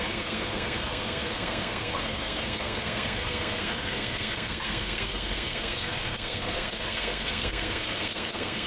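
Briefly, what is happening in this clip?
Kitchen tap running steadily into a sink while hands are washed under it.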